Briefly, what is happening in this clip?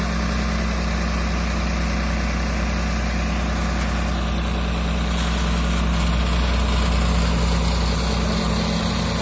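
New Holland tractor's diesel engine running steadily while its front loader arm is worked.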